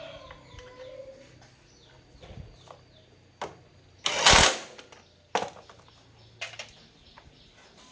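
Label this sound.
impact driver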